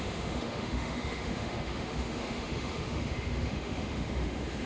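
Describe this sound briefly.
Steady outdoor rumble with people's voices talking in the background.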